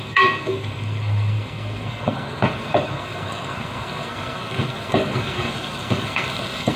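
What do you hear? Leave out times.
Wooden spoon stirring a frying tomato-and-spice masala in an aluminium saucepan: a steady sizzle of oil.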